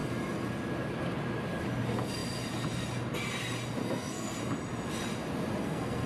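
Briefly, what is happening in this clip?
Doctor Yellow, a class 923 Shinkansen inspection train, rolling through a level crossing with its wheels squealing in steady high tones over a continuous rail rumble, with scattered sharp clicks.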